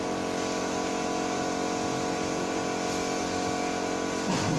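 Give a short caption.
Compressed-air automotive paint spray gun hissing steadily over a constant machine hum.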